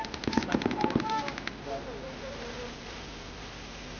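Paintball marker firing a rapid string of shots, about ten a second, that stops after under two seconds.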